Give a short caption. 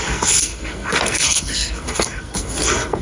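Marker pen writing on sticker paper: faint, irregular short scratches of the tip.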